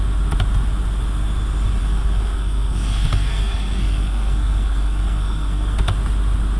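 Steady low hum and hiss of the recording setup, with a few faint computer-mouse clicks as menu items are picked.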